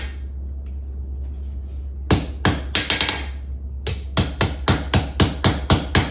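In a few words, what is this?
hammer on anvil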